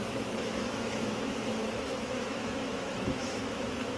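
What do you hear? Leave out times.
Steady, dense buzzing of a large honey bee colony swarming over an opened wooden hive; the beekeeper calls it a strong, somewhat defensive colony.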